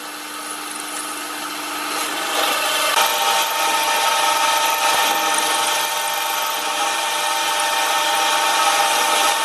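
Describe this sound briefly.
Bench drill press motor running steadily while a twist drill bit bores into steel angle iron.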